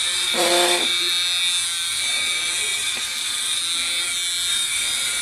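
Homemade USB mini air blower running steadily: a high motor whine with a rush of air. A short, louder pitched hum comes just under a second in.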